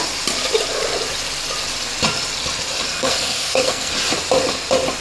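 Raw rice sizzling in hot ghee with spices and ginger-garlic paste in a metal pot as a steel spoon stirs and spreads it: a steady hiss broken by several sharp clinks of the spoon against the pot.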